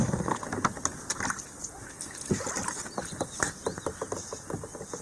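Shallow water lapping around rocks and a kayak hull, heard as scattered light clicks and small splashes, with one dull knock near the end.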